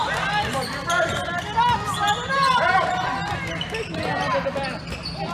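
Basketball dribbled on a hardwood gym floor, a run of bounces, with players and spectators calling out in the gym.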